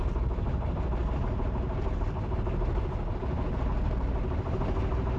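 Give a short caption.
Outrigger fishing boat's engine running steadily, a constant drone with wind and water rushing past the hull.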